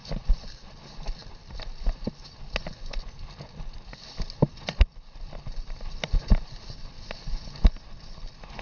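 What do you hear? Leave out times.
Commencal mountain bike riding over a bumpy dirt single track: frequent irregular knocks and rattles from the bike jolting over the ground, over a steady low rumble of tyres on dirt.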